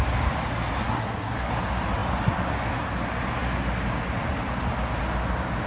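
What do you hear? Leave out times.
Distant jet engines of a taxiing Boeing 747 freighter running at idle, a steady rumble and hiss, with wind on the microphone.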